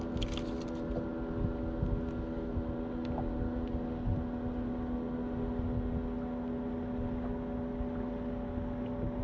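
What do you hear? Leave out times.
A steady mechanical hum from the bass boat's machinery, an even drone of several fixed tones.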